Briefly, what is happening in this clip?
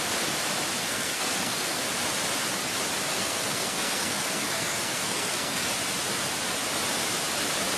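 A waterfall: water pouring and splashing onto rock in a steady, even rush.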